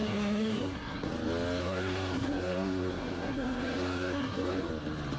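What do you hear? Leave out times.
Enduro motorcycle engine being ridden hard, its pitch rising and falling constantly with the throttle.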